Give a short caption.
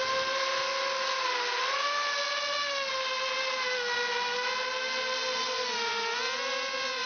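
FPV racing quadcopter's brushless motors and propellers whining steadily. The pitch rises and falls as the throttle changes.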